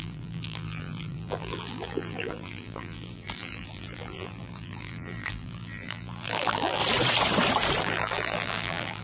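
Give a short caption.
Kayak paddle strokes.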